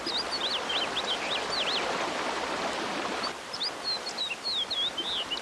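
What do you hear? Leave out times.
Steady splashing of a pond fountain's water jet.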